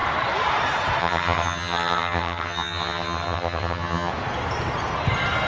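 Busy volleyball hall: a steady babble of many voices echoing in a large room, with repeated thuds of volleyballs bouncing on the courts.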